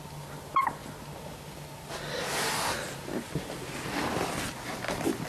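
A three-week-old Labrador Retriever puppy gives one short, high squeak about half a second in. Rustling follows as the puppies shift about on fluffy bedding.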